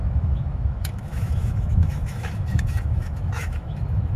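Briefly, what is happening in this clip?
A metal fork scraping and clinking against a frying pan as fried fish is lifted out, a few short clicks and scrapes spread through, over a steady low rumble.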